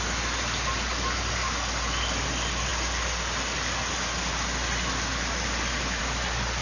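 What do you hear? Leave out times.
Steady rush of splashing water from the swimming pool's water jet, with a low steady hum beneath.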